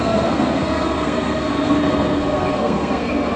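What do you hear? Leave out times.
Intercity train with a BR 101 electric locomotive rolling into the platform as it slows.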